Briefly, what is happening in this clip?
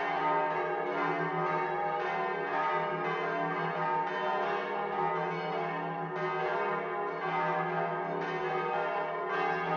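Several swinging bronze church bells ringing together as a full peal, their clappers striking in quick, overlapping succession so that the strokes run into one continuous ringing clamour.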